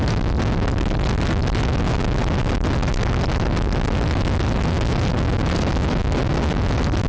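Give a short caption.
Steady wind rushing and buffeting on the microphone of a moving motorcycle at road speed, with the engine running underneath, and no change in level.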